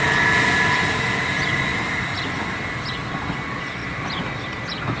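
Stadler FLIRT electric multiple unit pulling away after passing: a steady two-pitch whine from its traction equipment over the rumble of wheels on rail, fading steadily as it recedes.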